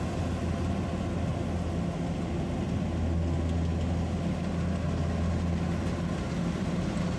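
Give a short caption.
Kubota DC-105X combine harvester running steadily under load while cutting rice, its diesel engine giving a constant low hum over the clatter of the threshing machinery.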